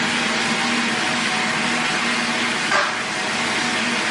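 Overhead rain shower head pouring a powerful, hot stream of water onto a person in a glass shower stall: a steady hiss of spray, with a low hum beneath and a brief sound about three seconds in.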